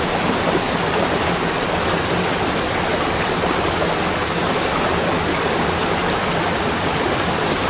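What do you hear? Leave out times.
Steady rush of water from a waterfall and the river rapids below it: an even hiss with no breaks or changes.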